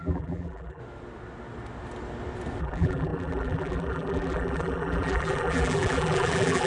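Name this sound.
freight train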